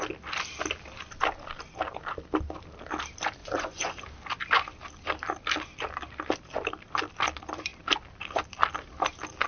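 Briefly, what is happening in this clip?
Close-miked wet chewing and mouth smacking from mukbang eating.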